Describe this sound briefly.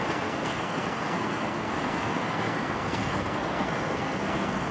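Steady traffic noise from a busy multi-lane road, cars and trucks passing as one continuous wash.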